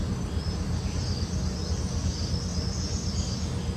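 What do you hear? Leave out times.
Forest ambience: a steady low hum under faint, scattered high-pitched chirping.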